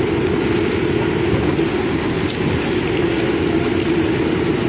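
Backhoe loader's diesel engine running steadily as its rear arm digs.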